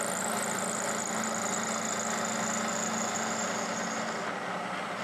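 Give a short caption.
Milling machine spindle running while a carbide end mill cuts a flat into a stainless steel bolt head.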